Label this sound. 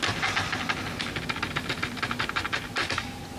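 panting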